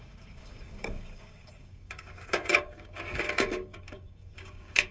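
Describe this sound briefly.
Gasoline pouring steadily from a plastic gas can into the fuel tank of a Honda GX390 trash-pump engine.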